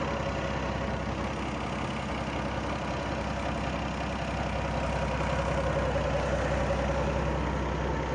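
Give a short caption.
Toyota 2JZ-GTE 3.0-litre turbocharged straight-six idling steadily, heard at close range from the open engine bay.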